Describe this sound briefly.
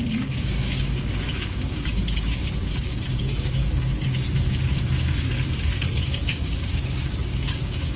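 Tofu-and-egg fritters frying in hot oil in a wok: a steady crackling sizzle of many small pops.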